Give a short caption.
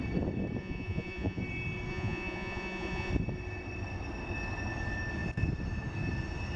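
Freight train cars rolling past on a curve: a steady heavy rumble with irregular clanks from the wheels, and thin high-pitched wheel squeal held over it.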